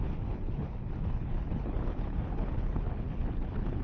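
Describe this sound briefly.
Wind buffeting a motorcycle helmet microphone while riding, a steady low rush over the motorcycle's engine and road noise.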